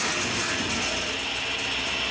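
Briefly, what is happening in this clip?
Table saw running with its blade cutting into a teak post that a handheld cordless drill spins above it on a table-saw lathe jig: a steady, dense cutting noise with the drill's motor running.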